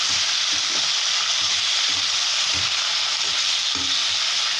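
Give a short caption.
Potato slices sizzling in hot oil in a pan while a spatula stirs them, with soft knocks of the spatula against the pan.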